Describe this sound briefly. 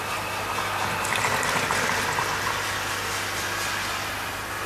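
City street noise with passing traffic.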